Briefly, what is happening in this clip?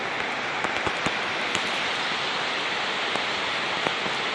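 Steady hiss of water, from rain or running floodwater.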